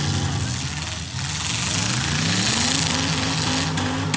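Demolition derby car engines running loud, one revving up about a second in and holding its higher pitch. Two sharp knocks near the end.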